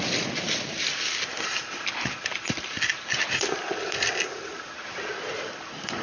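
Soft blowing into glowing charcoal, then several sharp wooden knocks and clatters as split firewood is laid over the coals, loudest about two and a half and three and a half seconds in, with one more knock near the end.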